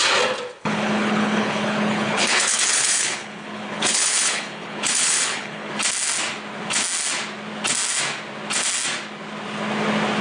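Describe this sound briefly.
Electric welding arc on steel checker plate: a string of short tack welds, each a brief crackling hiss.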